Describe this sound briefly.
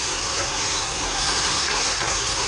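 Several FLY slot cars running on a Scalextric track: the steady whir of their small electric motors and the rattle of wheels and guide braids over the plastic track, with a few faint clicks.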